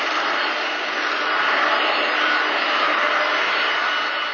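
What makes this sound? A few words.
jet engine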